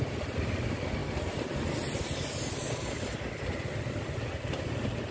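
Motorbike riding along a city street, heard from a handheld phone: steady engine and road rumble with wind buffeting the microphone, and a brighter hiss for about a second and a half near the middle.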